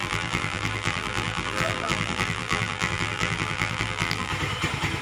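Old Honda CB motorcycle's single-cylinder engine idling steadily, a fast, even run of exhaust pulses.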